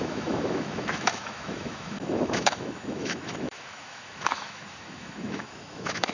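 Softball smacking into leather fielding gloves during a throwing and catching drill: four sharp pops about a second and a half apart, with softer rustling between them.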